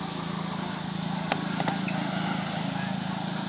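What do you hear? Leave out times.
A steady low motor-like hum, with a few sharp clicks and snaps over it.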